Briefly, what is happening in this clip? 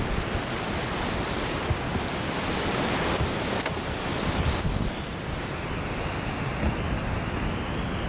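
Loud, steady rush of whitewater rapids close around a kayak.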